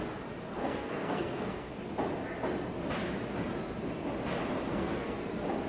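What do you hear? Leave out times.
A Pullman Standard R46 subway train pulls into the station and runs past along the platform: a steady rumble, with the wheels clacking sharply and irregularly over the rail joints.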